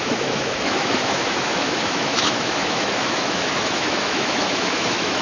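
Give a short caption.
Steady rush of a small forest stream trickling among stones, with a few faint ticks.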